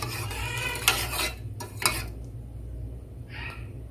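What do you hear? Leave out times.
A metal spoon stirring sugar into hot water in an enamelled pot, scraping and clinking against its sides.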